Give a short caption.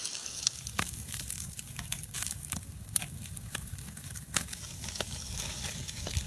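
Open wood campfire crackling, with sharp irregular pops over a steady hiss of sizzling.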